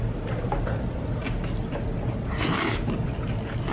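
A person eating noodles with chopsticks: faint chewing and small clicks, with a short slurp about two and a half seconds in and a smaller one near the end.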